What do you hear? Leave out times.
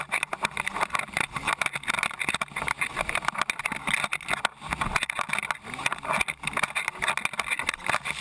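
Jet ski running at speed over choppy water.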